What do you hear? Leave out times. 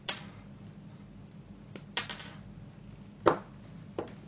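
Wire cutters snipping through insulated electrical wire: a handful of sharp clicks and snaps.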